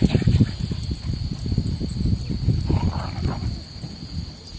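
Insects chirring steadily and high-pitched in the background, under loud irregular low rumbling and knocking close to the microphone.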